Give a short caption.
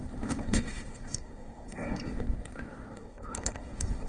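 A small screwdriver turning a tiny screw into a plastic cable clamp on a model truck's chassis beam, giving quick, irregular clicks and ticks of metal on plastic.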